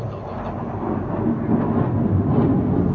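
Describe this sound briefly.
Rumble of a formation of military jets flying overhead. The sound is steady.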